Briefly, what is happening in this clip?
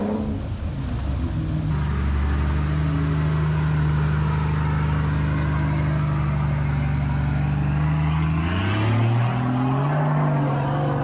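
Toyota LandCruiser four-wheel drives climbing a muddy, rutted track.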